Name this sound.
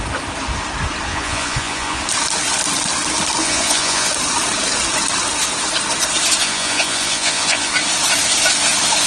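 cooking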